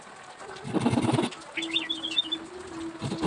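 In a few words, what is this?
hand saw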